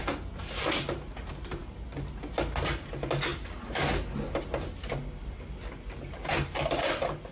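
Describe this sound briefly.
Brother inkjet printer printing.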